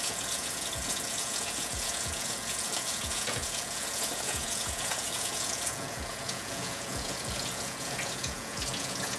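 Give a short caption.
Kitchen faucet running steadily into a sink while hands are rinsed and scrubbed under the stream, water splashing off them.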